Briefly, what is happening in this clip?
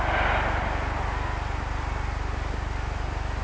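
Steady low hum and hiss of an old film soundtrack.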